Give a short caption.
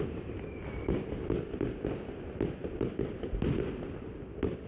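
Klasek 1500 g colour fountain firework spraying sparks.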